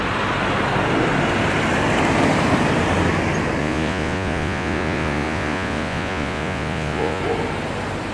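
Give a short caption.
Steady road traffic noise, swelling and fading as vehicles pass.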